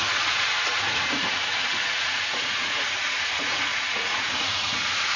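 Chicken, fried potatoes and masala sizzling in a hot kadai while a metal spatula stirs them. This is the bhuna stage of chicken kasha, with the spices being fried down.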